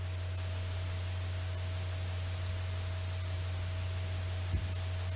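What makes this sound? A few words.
electrical hum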